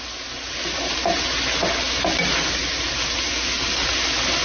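Crumbled pork chorizo sizzling steadily as it fries in a skillet, stirred with a wooden spoon that knocks and scrapes against the pan a few times.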